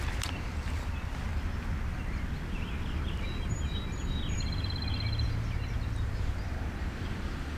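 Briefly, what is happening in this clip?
Birds chirping now and then over a steady low rumble.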